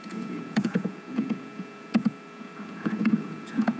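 Computer keyboard keystrokes: about ten sharp, irregular clicks, some in quick pairs, over a steady electrical hum.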